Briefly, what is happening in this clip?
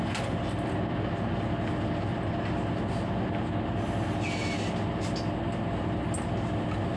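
Mercedes-Benz Citaro C2 Hybrid city bus standing at a stop with its engine idling, a steady low hum with a few light clicks.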